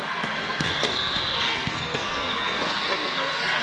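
Volleyballs being struck and bouncing on the court floor: a few sharp thuds, echoing in a large hall, over a steady background of voices and crowd chatter.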